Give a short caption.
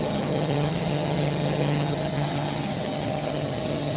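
A steady machine hum holding several even tones.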